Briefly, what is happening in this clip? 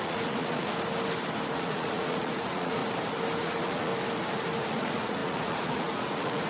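São Paulo Metro Line 1 L-fleet train standing at the platform, its equipment giving a steady hum with a constant tone.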